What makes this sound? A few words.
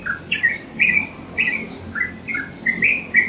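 bird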